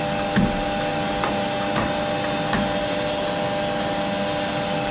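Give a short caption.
Old vacuum cleaner motor running with a steady whine over a rush of air.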